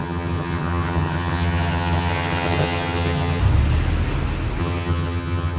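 A motor vehicle passing nearby out of sight on the street, its rumble growing louder to a peak about three and a half seconds in and then fading.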